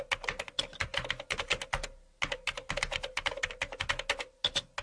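Typing on a computer keyboard: quick runs of key clicks, a short pause about two seconds in, then more typing.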